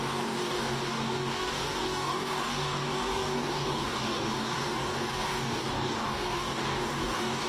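Monster truck's supercharged V8 engine running at high revs as the truck spins donuts in the dirt: a loud, steady engine drone whose pitch wavers slightly.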